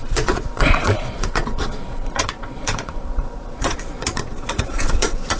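Plastic model-kit parts clicking and tapping as a thin plastic strip is pressed into place along a model ship's hull section: a string of irregular sharp clicks, a few louder ones near the end.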